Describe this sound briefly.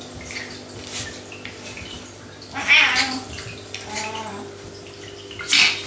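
Tabby cat meowing during rough play with a puppy.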